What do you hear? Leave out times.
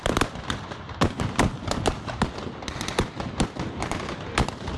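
Gunfire of blank rounds from rifles, many sharp shots in quick, irregular succession.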